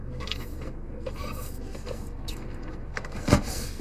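Sipping through a straw from a large fast-food soda cup, with faint small ticks over a steady low hum, then one sharp knock about three and a half seconds in as the cup is set down.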